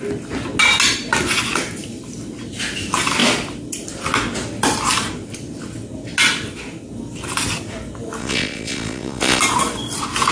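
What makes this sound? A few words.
spoon and pot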